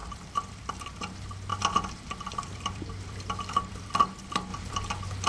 backyard - backyard, rain drops in eaves gutter
quiet sunday, it's raining, rain drops falling down the eaves gutter, playing the sound of this afternoon. 10.08.2008 17:00
berlin